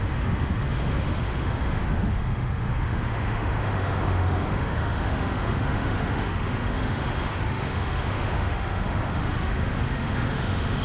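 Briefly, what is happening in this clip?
Steady road traffic heard from a moving car: a continuous low rumble of engines and tyres.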